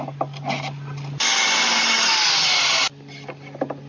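Ryobi sliding miter saw cutting through a wooden board: a loud burst of about a second and a half midway through, its whine falling in pitch. Light knocks from handling the board come before and after it.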